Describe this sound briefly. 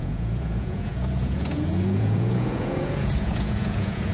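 Car engine and road noise heard from inside a moving car.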